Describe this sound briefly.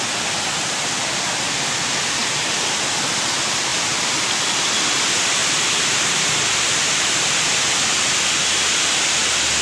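Steady rushing of floodwater across a street with rain falling, a dense even hiss.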